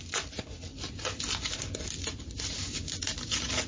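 Padded plastic packing pouches rustling and crinkling as they are handled and opened, with a string of sharp crackles.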